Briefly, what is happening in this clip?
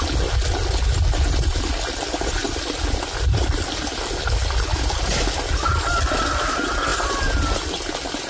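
Steady trickling water.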